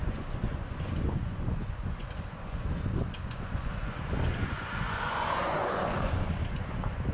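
Wind buffeting a GoPro's microphone on a moving bicycle, a steady low rumble. A car passes on the adjacent road about five to six seconds in, its rushing noise swelling and fading.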